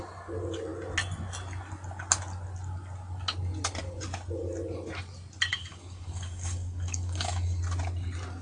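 Jack Russell terrier chewing and crunching its food from a stainless steel bowl, with irregular sharp clicks of teeth and food against the metal, over a steady low hum.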